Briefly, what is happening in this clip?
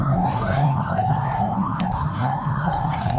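Emergency-vehicle sirens.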